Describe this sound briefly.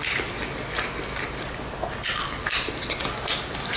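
Close chewing and mouth sounds of a person eating spiced rice and meat by hand, with scattered soft wet smacks and clicks between quieter stretches.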